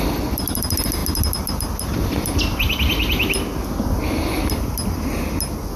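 Fishing reel clicking while a carp is played on an ultralight rod: a quick run of about ten clicks a second lasting just over a second, then a few scattered clicks.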